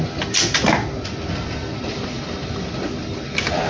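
Battery pack of a Lukas SP 333 E2 hydraulic rescue spreader being unlatched and pulled out of the tool. There is a quick cluster of sharp clicks and knocks about half a second in, then a few lighter clicks near the end.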